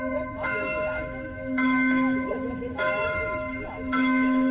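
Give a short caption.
Single church bell, bell V of a six-bell ring, tuned to C (Do4) and cast by Carlo Chiappani of Trento in 1906, swung alone in the Tyrolean style.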